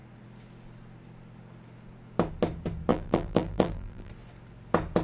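Sharp knocks on a hard surface: a quick run of about seven, roughly five a second, then three more near the end.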